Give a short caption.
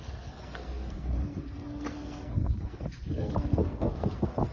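Wind buffeting the microphone on a moving boat, over the boat's steady low engine drone and water rushing past the hull.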